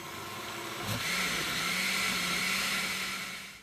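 Countertop blender blending liquid flan batter. The motor gets louder about a second in and runs steadily, then is switched off shortly before the end.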